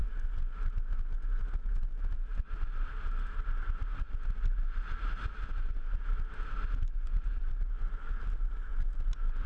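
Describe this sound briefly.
A mountain bike riding fast down a rocky, stony trail, heard from a helmet-mounted camera: a constant low wind rumble on the microphone, tyres crunching and the bike rattling over loose stones and rock slabs, with a steady high buzz throughout.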